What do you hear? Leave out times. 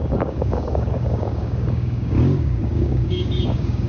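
Yamaha TMAX 530 scooter's parallel-twin engine running while riding, its pitch rising and falling with the throttle.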